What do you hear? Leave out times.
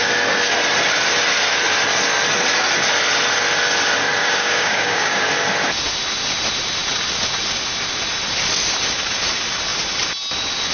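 Pressure-washer jet spraying water onto an air conditioner's indoor unit and evaporator coil: a loud, steady hiss of water.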